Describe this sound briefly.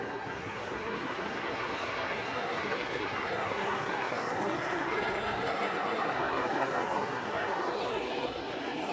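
Snowmaking guns running on a ski slope: a loud, steady, jet-like rushing noise.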